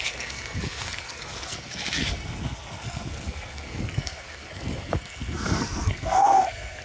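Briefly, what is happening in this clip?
Shallow creek water running over gravel.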